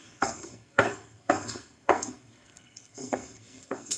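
Hands working a stuffed green chilli through thick batter in a bowl: faint wet taps and squelches, about one every half second.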